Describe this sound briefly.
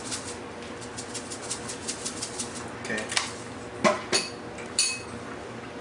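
Salt being added to a pot of soup.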